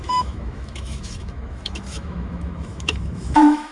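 A hand tool scraping and picking at delaminated, moisture-damaged plywood on a caravan's underfloor, in short scratchy strokes over a steady low rumble. A short beep comes about a third of a second in, and a brief loud tone comes near the end, just before the sound cuts off.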